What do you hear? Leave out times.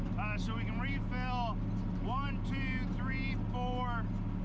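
A man talking over the steady drone of a tractor engine, heard from inside the cab.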